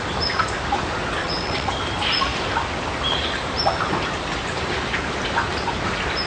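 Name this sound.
bird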